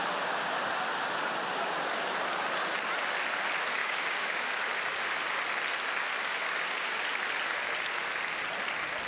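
Large theatre audience applauding steadily, the applause dying down slightly near the end.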